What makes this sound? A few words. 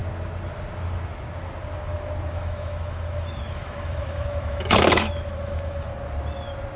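insects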